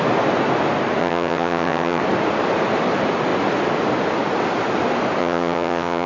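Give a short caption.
Surf breaking and washing up a wide, flat sandy beach: a steady rush of waves with only slight swells in loudness.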